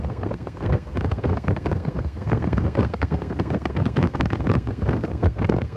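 Wind buffeting the microphone on a moving vehicle at road speed: a loud, irregular rumble full of gusty pops.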